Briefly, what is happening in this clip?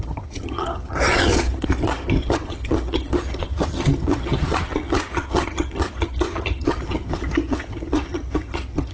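A person chewing, picked up close by a collar mic, on a spicy shrimp roll topped with chili and peanuts: a dense run of small crunches and clicks.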